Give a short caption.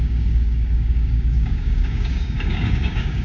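Demolition excavator's diesel engine running steadily.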